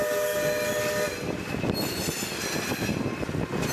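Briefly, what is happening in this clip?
Alco S2 diesel switcher locomotive running with its train.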